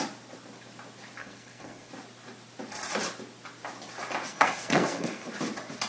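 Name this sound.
cardboard box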